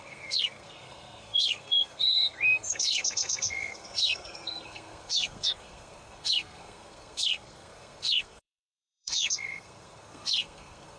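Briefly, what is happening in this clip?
Small bird chirping.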